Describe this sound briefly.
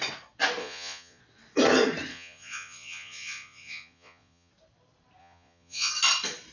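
Spoons and crockery at a breakfast table: a spoon clinking and scraping in a cup and bowl, and cups set on saucers, in several short bursts with quiet gaps.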